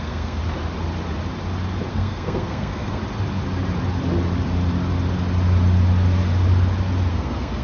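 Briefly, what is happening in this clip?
City bus engines over street traffic.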